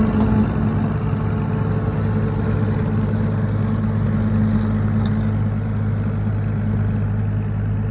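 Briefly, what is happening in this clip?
Massey Ferguson 250 tractor's three-cylinder Perkins diesel running steadily under load while driving a Fleming rotary grass topper through long grass.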